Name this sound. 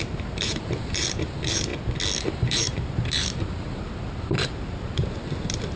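ratchet wrench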